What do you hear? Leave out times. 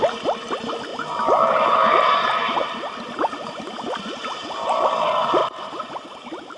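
Underwater bubbling.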